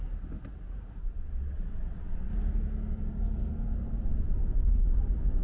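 Car cabin noise while driving slowly: a steady low rumble of tyres and engine that gets louder about halfway through.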